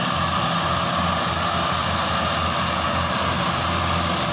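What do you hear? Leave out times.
Several diesel tractor engines, among them a Massey Ferguson 385, running hard and steadily under heavy load as they haul a loaded sugarcane trolley.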